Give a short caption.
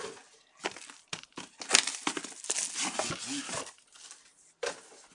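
Packaging torn and crinkled as a sealed aluminium trading-card briefcase box is unwrapped, in irregular stretches of rustling with scattered sharp clicks and knocks.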